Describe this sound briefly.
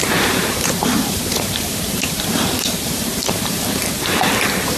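A dog licking another dog's face and ear.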